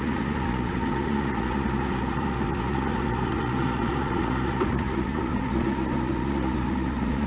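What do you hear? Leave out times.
Motorcycle engine running steadily at cruising speed, heard from the moving bike, its pitch holding nearly level with small shifts, over a low rumble of wind and road noise.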